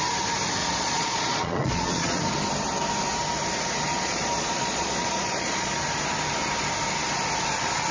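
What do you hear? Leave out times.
Carpet-cleaning extraction wand drawn across wet carpet, its suction giving a steady airy hiss with a steady whine.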